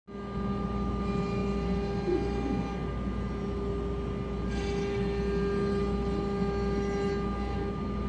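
CNC router spindle and its dust collection running steadily while the bit cuts an outline in a wood panel: a constant machine hum with a steady whine. Some of the higher tones drop out from about two and a half to four and a half seconds in, then return.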